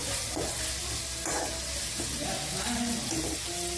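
Sliced onions sizzling in hot oil in a metal kadai, stirred with a metal spoon that clicks against the pan three times. The onions are being fried until golden.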